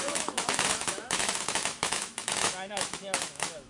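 Ground fountain firework spraying sparks with rapid, irregular crackling pops.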